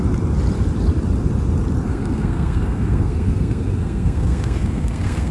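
A fully engulfed reclining loveseat burning: a steady low rumble of flames with scattered sharp crackles and pops throughout.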